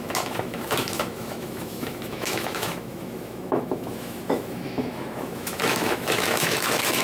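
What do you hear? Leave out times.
Plastic food packaging crinkling and rustling in handled spells: bags of shredded cheese and frozen ravioli. Scattered light clicks and knocks come through.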